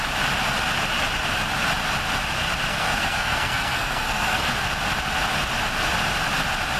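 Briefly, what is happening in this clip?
Helicopter in flight: steady, loud engine and rotor noise that holds an even level and pitch throughout.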